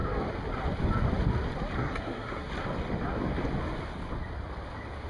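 Wind buffeting the microphone, a steady low rumble, over the wash of the sea.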